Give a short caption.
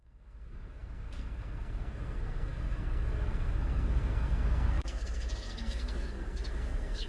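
City street ambience: a steady low rumble of traffic that fades in.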